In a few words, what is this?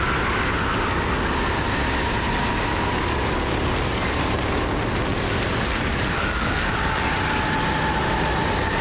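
kart engine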